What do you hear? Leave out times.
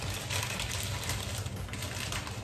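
Hand-twisted spice grinder crushing its contents: a dense, even run of crackling clicks. A steady low hum lies underneath.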